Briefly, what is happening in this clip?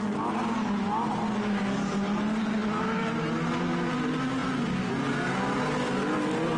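Several stock cars racing on a dirt track, their engines revving up and falling back over and over as they accelerate and lift through the bends.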